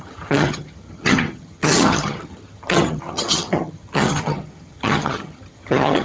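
Footsteps on a gritty, debris-strewn concrete floor at a walking pace, about one step every three-quarters of a second.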